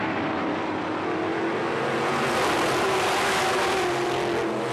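A pack of race cars running together down the straight of an oval track, their engines at speed, growing louder as they pass close about halfway through, the engine notes dropping a little as they go by.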